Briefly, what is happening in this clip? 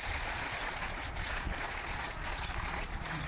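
Plastic potato-chip bags crinkling as hands rummage in them and tear one open, mixed with the crunching of chips being eaten, a continuous run of crackles.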